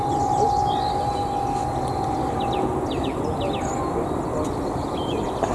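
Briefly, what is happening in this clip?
Small birds chirping, with two quick trilled runs of notes, over a steady low background noise.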